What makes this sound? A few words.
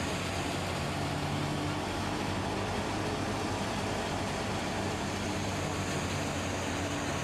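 wheat thresher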